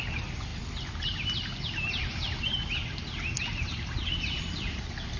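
Songbirds calling, a run of short quick chirps, some sweeping down in pitch and some held briefly, repeating over and over, over a steady low rumble.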